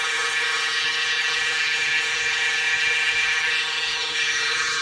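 Pink Power electric cordless scissors running as they cut through two layers of satin. The small motor gives a loud, steady buzzing whine that holds one pitch and cuts off suddenly at the end.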